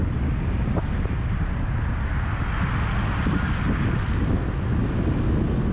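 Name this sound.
car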